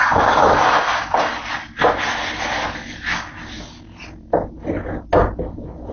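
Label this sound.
wiping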